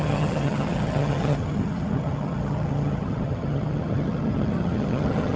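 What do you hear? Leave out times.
Steady road traffic noise, a low rumble that runs through the whole stretch.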